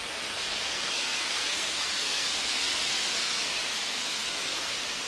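Storm noise of wind and rain rushing through leafy trees: a steady hiss that swells about midway through and eases off again, with no siren tone heard. A brief knock sounds near the end.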